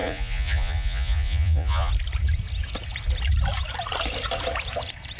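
Shallow water sloshing and trickling, with many small irregular splashes and clicks over a low rumble.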